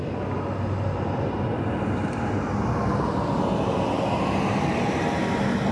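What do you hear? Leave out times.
Jet airliner passing overhead: a steady engine roar that grows gradually louder.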